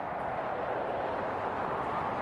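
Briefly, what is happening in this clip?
Jet airliner engines running loud and steady, a dense roar throughout, with a low hum underneath that shifts pitch in steps.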